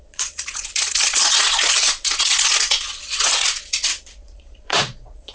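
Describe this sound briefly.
Packaging crinkling and tearing in a run of crackles as a mystery toy capsule ball is unwrapped by hand.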